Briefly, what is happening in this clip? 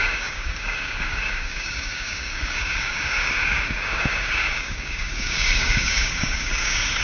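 Skis hissing and scraping over packed snow during a downhill run, swelling and fading several times, over a steady rumble of wind on the microphone.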